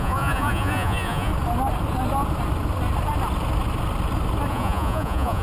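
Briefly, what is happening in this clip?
Open-air football match ambience.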